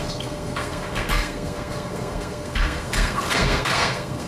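Drinking from a glass of iced tea: after a quiet stretch, a few short sips and swallows come close together near the end.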